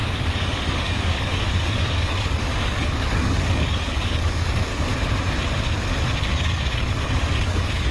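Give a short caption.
Wind rushing past a helmet-mounted camera in skydiving freefall: a loud, steady blast of air with a deep rumble under a hiss.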